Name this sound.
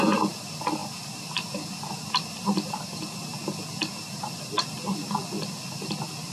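clicks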